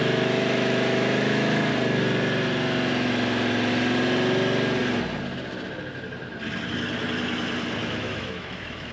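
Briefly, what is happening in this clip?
Toyota LandCruiser 70 Series 4WD engine hauling a twin-axle caravan through deep mud.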